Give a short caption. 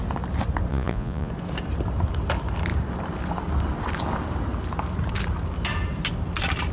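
Scattered light clicks, crackles and scuffs of movement on a gravel surface, over a steady low rumble.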